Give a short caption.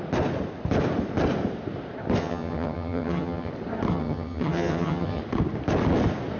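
HERON Cake 456 Category II firework cake batteries firing a continuous rapid string of shots.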